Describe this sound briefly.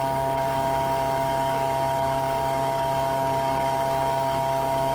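A steady, unchanging hum with several fixed tones over a faint hiss, and no other sounds.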